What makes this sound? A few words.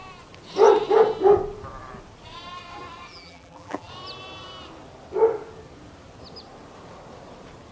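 sheep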